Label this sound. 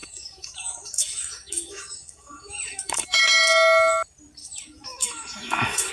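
steel dish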